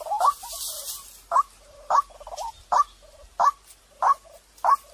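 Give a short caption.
White-breasted waterhen calling.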